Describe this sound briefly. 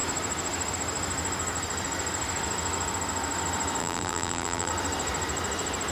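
Diesel locomotive rumbling steadily as it approaches slowly at the head of a freight train. Insects trill steadily at a high pitch over it.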